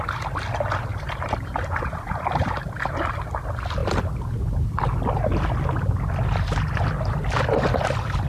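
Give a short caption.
Shallow muddy water splashing and sloshing in irregular bursts as hands and bare feet churn through it while groping for fish, over a steady low rumble.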